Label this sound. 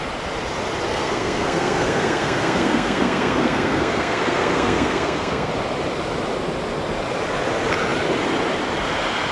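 ocean waves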